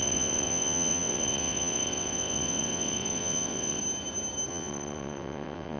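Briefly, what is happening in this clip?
Hokuriku Shinkansen E7/W7-series train moving along the platform.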